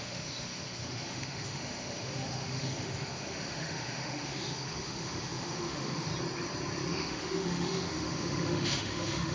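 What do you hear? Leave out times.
Outdoor ambience: a steady high insect drone.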